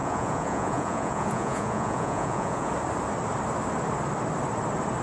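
Steady outdoor background rumble and hiss at an open-air railway platform, with a faint steady high-pitched whine; it stays level, with no clear rise as the distant train comes on.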